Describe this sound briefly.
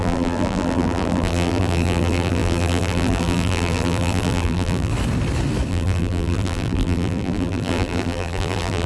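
Steady, loud city road traffic: cars and city buses running past close by, a continuous rumble and tyre noise.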